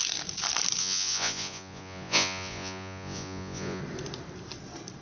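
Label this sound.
plastic bag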